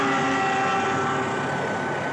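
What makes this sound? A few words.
train horn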